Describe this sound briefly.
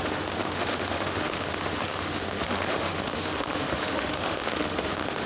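Steady rain falling, a dense, unbroken patter of many small drop hits.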